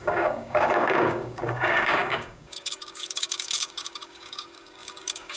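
Handling noises of small plastic parts, then from about three seconds in a nylon zip tie being pulled tight through its ratchet head, a rapid run of fine clicks.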